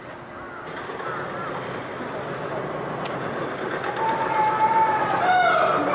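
Background voices of people talking, swelling over the seconds, with a high-pitched voice calling out near the end.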